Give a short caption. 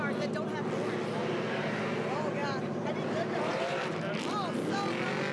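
A vehicle engine running steadily, its note shifting a few times, with people shouting and cheering over it.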